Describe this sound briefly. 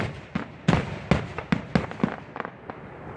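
Aerial fireworks display: shells bursting overhead in an irregular run of sharp bangs, dozens over the span, some much louder than the rest.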